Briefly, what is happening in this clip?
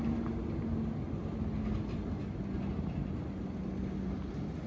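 2009 Peterbilt 335 dump truck's diesel engine running as the truck drives away and turns, its note stepping lower and the sound easing as it pulls off.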